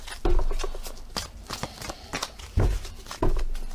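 Tarot cards being shuffled by hand, a soft rustle broken by several sharp knocks, the loudest about half a second in and just before three seconds.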